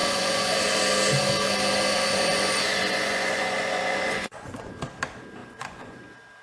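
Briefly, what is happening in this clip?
Metal lathe running under power while turning a steel shaft held in its chuck: a loud, steady machine whine made of several held pitches.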